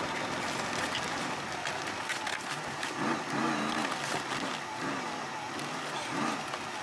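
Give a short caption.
Steady blowing hiss inside a truck's cab.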